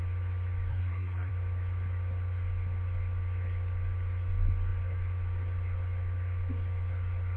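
Steady low electrical hum with faint higher steady tones, and one brief soft low bump a little past halfway.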